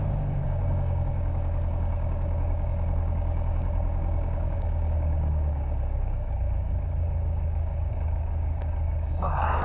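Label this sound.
aircraft engine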